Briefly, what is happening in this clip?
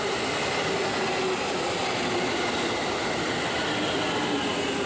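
JR Central 313-series electric train running in along the platform, loud over the rail rumble. Its motor whine is made of several tones that fall slowly in pitch as the train slows.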